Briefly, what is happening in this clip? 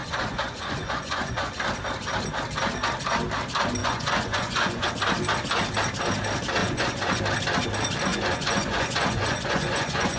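8-horsepower Clayton & Shuttleworth steam engine running steadily.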